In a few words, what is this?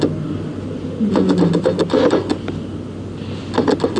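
plastic bottle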